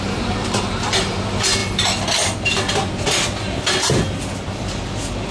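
Kitchen utensils clattering: a string of sharp knocks and clinks of utensils against metal trays, a steel pot and plastic boxes, with one heavier knock about four seconds in. A steady low hum runs underneath.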